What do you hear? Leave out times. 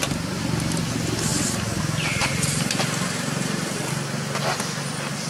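Outdoor ambience: a steady low rumble.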